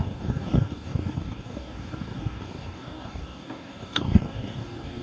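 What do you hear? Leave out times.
City traffic and road rumble heard from a bicycle moving along a busy street.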